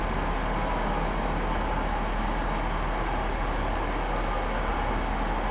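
Steady fan-like hiss with a low hum underneath: the background noise of a darkened room while a silent film is projected.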